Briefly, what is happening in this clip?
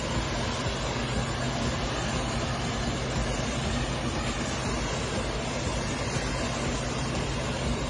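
Self-propelled forage harvester running under load while chopping standing maize: a steady low engine hum under a constant rushing noise.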